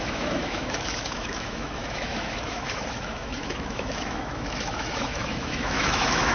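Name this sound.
water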